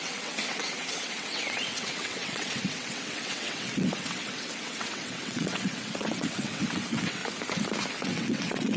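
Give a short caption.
Steady monsoon rain falling, an even hiss dotted with sharper drop taps.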